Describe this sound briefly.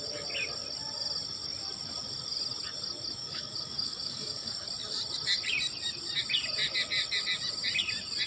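Insects trilling steadily at a high pitch.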